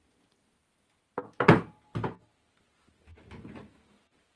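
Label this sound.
knocks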